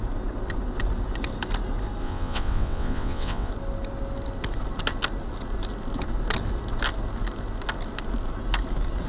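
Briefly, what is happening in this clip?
A car driving: a steady low drone of engine and road noise, with scattered sharp clicks throughout.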